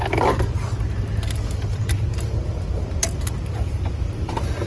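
Scattered light clicks and rattles of a compression tester's hose and metal fittings being handled and connected at the engine bay, over a low steady background rumble.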